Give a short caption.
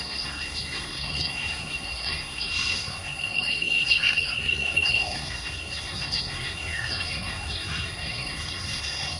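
Baya weavers calling: quick down-slurred chirps and chattering.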